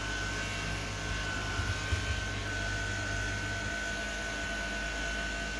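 Stick vacuum cleaner running steadily, a high whine over the rush of air from its motor.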